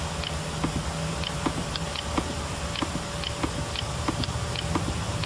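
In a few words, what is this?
computer mouse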